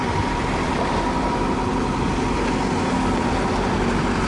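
Steady low hum of vehicles on a city tram street, with a thin steady whine that fades out about halfway through.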